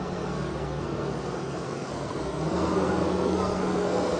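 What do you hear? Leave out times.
Case SV340 skid steer loader's diesel engine running steadily as it works old bedding with its grapple.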